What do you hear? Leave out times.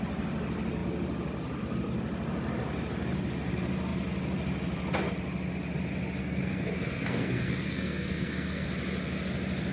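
Backhoe's diesel engine running steadily at an even, low drone.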